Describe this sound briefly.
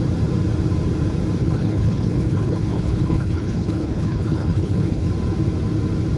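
Boeing 777 airliner's engine and airflow noise heard as a steady, unbroken rumble, deepest in the low end.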